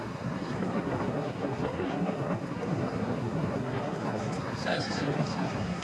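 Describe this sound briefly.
Outdoor waterfront ambience: indistinct voices of people nearby over a steady rush of wind on the microphone.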